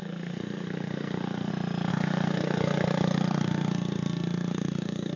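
Small dirt bike engine running at low revs as the bike rolls slowly along. It gets louder toward the middle and eases off a little near the end.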